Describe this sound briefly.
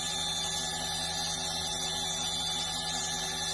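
CNC mill spindle running steadily with a constant whine while its engraving cutter cuts a line around a part turning in a tilted fourth-axis rotary chuck.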